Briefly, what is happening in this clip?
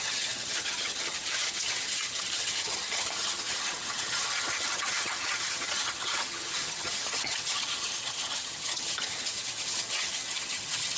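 Cotton fabric rustling and rubbing as fingers work a small quilted ornament right side out through its turning hole. It makes a faint, steady crackle of small rubs and clicks.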